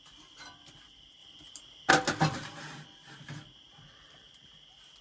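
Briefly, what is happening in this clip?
Crickets chirping steadily throughout.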